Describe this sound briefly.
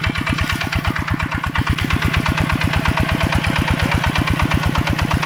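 Small tractor's single-cylinder diesel engine chugging steadily under load while plowing a muddy field.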